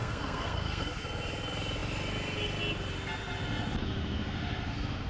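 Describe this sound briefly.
Bajaj Platina motorcycle's single-cylinder engine running as the bike rides along a street, with road and wind noise.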